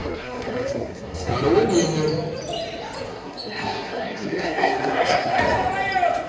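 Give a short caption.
Basketball bouncing on a hardwood gym floor during a game, with many voices shouting and talking, echoing in the large gym.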